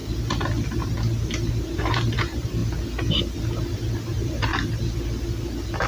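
Soft butter being scraped off its wrapper with a spatula into a stainless steel mixing bowl: scattered light scrapes and taps, with a sharper tap near the end, over a low steady hum.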